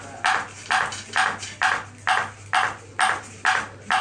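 A ping pong ball bouncing steadily on a robot's clear plastic paddle dish, about two evenly spaced hollow taps a second, each with a brief ring. A low steady hum runs underneath.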